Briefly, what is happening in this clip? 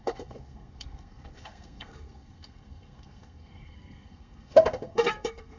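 Goat bleating.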